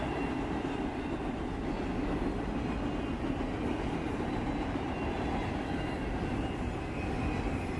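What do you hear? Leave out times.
Freight cars of a passing freight train rolling by at track side: a steady rumble and clatter of steel wheels on the rails, with faint high-pitched wheel tones above it.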